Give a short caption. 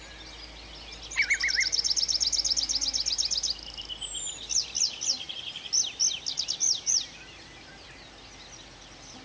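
Songbird singing.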